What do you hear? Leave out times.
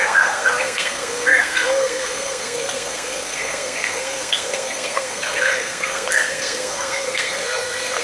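Tongan birds calling, quietly.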